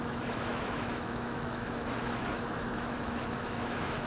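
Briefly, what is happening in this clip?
Bixler 2 model plane's brushless electric motor (Turnigy D2826-10, 1400 kV) spinning an 8x5 pusher propeller in steady cruise, a constant hum with wind rushing over the onboard camera.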